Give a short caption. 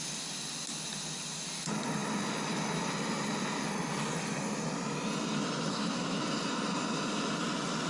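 Gas hissing from an ultralight canister camping stove as its valve is opened.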